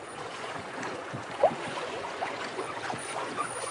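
Fast-flowing river water rushing past and lapping against a small boat's hull, a steady wash with small splashes and ticks, and one brief sharper sound about one and a half seconds in.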